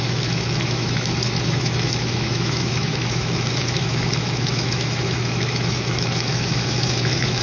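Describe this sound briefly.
Seasoned salmon fillets frying in hot fat in a pan: a steady sizzle with scattered small pops, over a steady low hum.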